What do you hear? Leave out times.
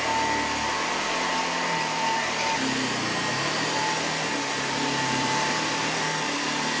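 Hoover Model 825 upright vacuum cleaner from about 1936 running steadily on carpet, its motor giving a constant high whine over a loud rushing noise.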